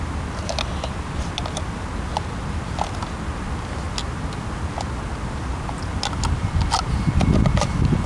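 Plastic stacking cups clicking and tapping now and then as a toddler fits them together, over a low rumble of wind on the microphone that grows louder near the end.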